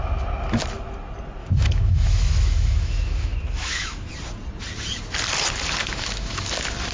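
A deep double thump like a heartbeat about one and a half seconds in, then rustling of cloth gift wrapping being pulled open, in several bursts over about three seconds.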